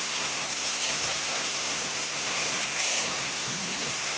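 Heavy rain pouring and floodwater rushing, one steady loud hiss.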